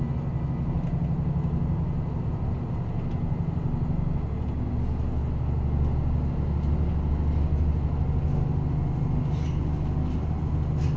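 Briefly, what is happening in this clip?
KiHa 54 diesel railcar heard from inside the passenger car while running.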